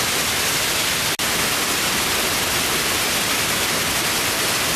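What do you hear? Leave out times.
Steady rush of falling water, changing abruptly in level several times.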